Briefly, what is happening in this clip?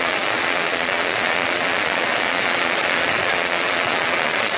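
Steady rain falling on wet paving blocks: an even, constant hiss with scattered drop splashes.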